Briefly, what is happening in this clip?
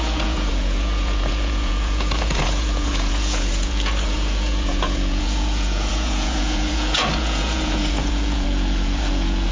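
JCB Sitemaster backhoe loader's diesel engine running steadily while the backhoe bucket rips a shrub out by its roots.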